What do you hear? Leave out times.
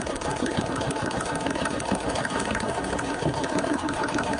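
Electric domestic sewing machine stitching a seam.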